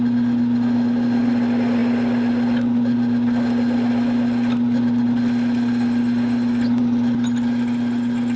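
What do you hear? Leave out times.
Round column mill-drill running with a steady motor hum while a twist drill is fed into the workpiece by the quill wheel.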